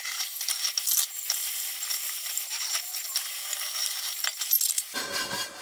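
Tap water running into a stainless steel sink while a nonstick skillet is washed, with a few sharp clinks of the pan, the loudest just before five seconds in. Near the end the water stops and a cloth towel rubs over the pan.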